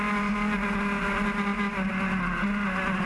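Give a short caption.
Laydown enduro kart's two-stroke engine heard onboard under hard acceleration. Its pitch climbs steadily and drops sharply several times, the pattern of shifting up through the gears.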